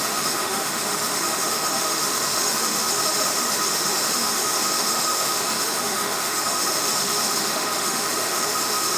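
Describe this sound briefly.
Small metal lathe running steadily with a constant whine, turning an aftermarket Warhawk Stihl MS 660 chainsaw cylinder held in the chuck.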